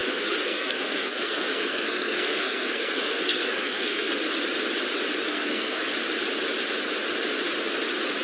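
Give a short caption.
A rain ambience track: steady rainfall with scattered small drop ticks, even in level throughout and with no low rumble.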